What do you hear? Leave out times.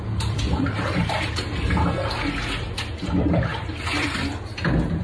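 Water splashing and sloshing in a stainless-steel three-compartment bar sink as glassware is washed and rinsed by hand, with irregular knocks and clinks against the steel and glass.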